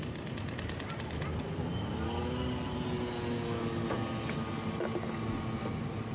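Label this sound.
traffic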